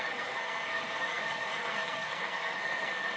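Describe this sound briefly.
Handheld gas torch burning with a steady hissing flame, heating a copper pipe joint to sweat off a soldered tee fitting. A single sharp click sounds late on.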